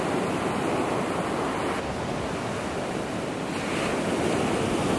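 Heavy ocean surf breaking on the shore below, a steady rushing noise that swells a little partway through.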